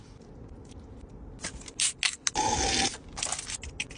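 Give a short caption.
Crinkling and rustling of foil wrap and a plastic bag as takeaway food is handled, with scattered clicks and a few louder spells of crackling.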